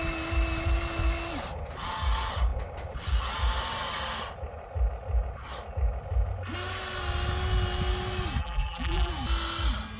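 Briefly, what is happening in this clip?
Huina remote-control toy excavator's electric motors and gearboxes whining as it drives on its tracks and swings.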